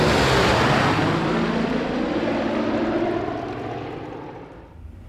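Propeller-driven aircraft engines, loud from the first instant and then fading away over about five seconds, like a plane passing by.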